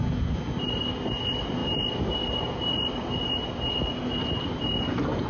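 Door-closing warning of a Sydney Trains Waratah A-set double-deck electric train: a run of short high beeps, about two a second for some four seconds, as the sliding doors close, over a steady low rumble.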